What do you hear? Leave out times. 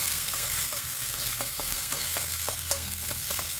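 Spatula scraping and tapping around a metal kadhai in quick, repeated strokes as a ground mustard seed, green chilli, ginger and garlic paste is stirred and fried in mustard oil, over a steady sizzle.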